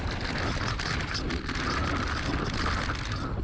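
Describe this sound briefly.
Mountain bike riding fast down a dirt singletrack: knobby tyres rolling over packed dirt and stones, with the bike rattling and knocking over the bumps. A steady low rush of wind on the microphone runs under it.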